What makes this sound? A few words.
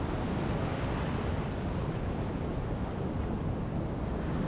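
ocean surf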